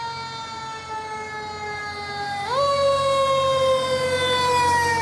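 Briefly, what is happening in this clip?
Fire engine siren approaching and passing close by: a tone that jumps up sharply and slowly slides down, over and over at uneven intervals, growing louder as the truck nears.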